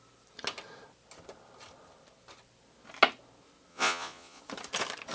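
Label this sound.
plastic bag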